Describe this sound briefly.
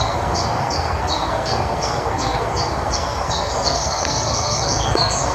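Songbirds singing in woodland: a long run of quick, high notes, broken several times by a short, dense high trill, over a steady low rumble.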